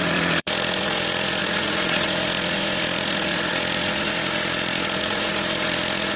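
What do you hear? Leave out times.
Mamod Minor 2 model steam engine running flat out: the single-cylinder engine and its flywheel give a fast, steady chuffing whirr with a hiss of escaping steam.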